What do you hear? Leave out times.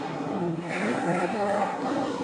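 Siberian tiger growling and snarling over its food, a string of rough growls that swell and fade in several bursts.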